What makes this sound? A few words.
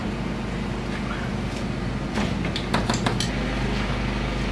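tools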